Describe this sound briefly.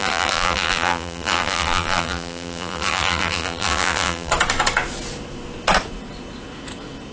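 Typing on a computer keyboard: several quick bursts of key clicks.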